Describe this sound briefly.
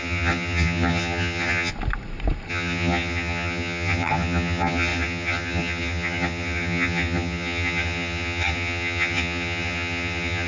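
Paddling a Perception Torrent sit-on-top kayak down a river: scattered sharp knocks and splashes of the paddle over a faint flow of water.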